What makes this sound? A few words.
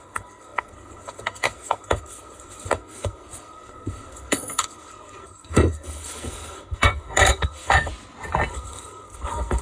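angle grinder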